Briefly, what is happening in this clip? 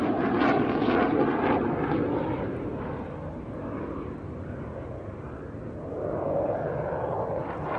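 BAe Hawk T1A jet trainer's Rolls-Royce Turbomeca Adour turbofan heard in display flight. The engine noise eases off as the jet draws away mid-way.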